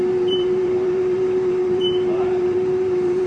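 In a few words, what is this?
CNC mill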